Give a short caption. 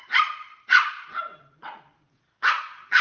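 A dog barking repeatedly, in quick runs of three to six barks with short pauses between them.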